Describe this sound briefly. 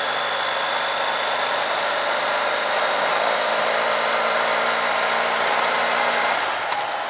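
BMW F800GS motorcycle's parallel-twin engine running under way on a gravel road, with steady wind and tyre noise.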